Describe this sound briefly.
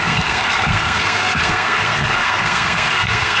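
Cauliflower florets sizzling in a frying pan as a wooden spatula stirs them, with frequent light scrapes and knocks of the spatula against the pan.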